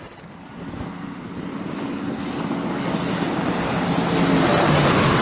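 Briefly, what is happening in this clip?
Twin turboprop engines and propellers of an E-2 Hawkeye coming in to land on an aircraft carrier's flight deck.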